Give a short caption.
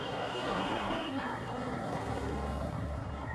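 Road traffic noise heard from a moving vehicle.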